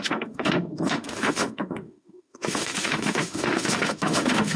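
Paper instruction leaflet being handled and flipped through: rapid rustling and ticking, with a short break about two seconds in.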